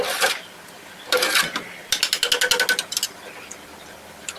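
Clatter of a wire mesh strainer worked in a pot of soup: two brief scrapes, then a fast run of about ten sharp clicks.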